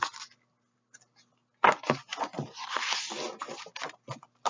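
Paper pages of a picture book being turned and handled: a short rustle, then from about two seconds in a longer stretch of crinkling and flapping paper with small sharp clicks.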